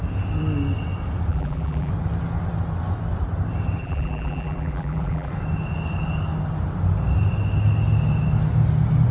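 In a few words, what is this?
vehicle engine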